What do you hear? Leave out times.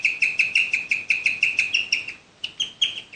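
Guinea pig chirping: a long, unbroken run of rapid, high, bird-like chirps.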